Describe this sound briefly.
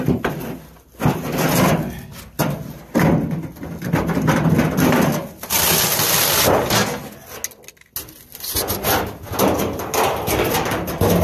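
The outer sheet-metal jacket of a water heater being pried up and peeled off the tank: sheet metal scraping and rubbing in irregular bursts.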